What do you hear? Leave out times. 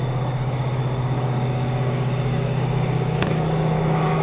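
A train heard approaching along the line.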